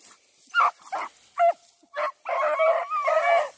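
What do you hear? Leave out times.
A pack of beagles baying almost continuously as they work a scent trail through brush, several voices overlapping in quick yelps and bays.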